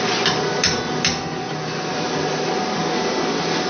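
Two sharp metal clinks, about half a second apart and about half a second in, from the steel coat hook being handled in a bench vise.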